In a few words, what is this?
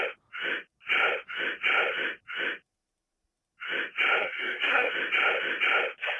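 breathing clip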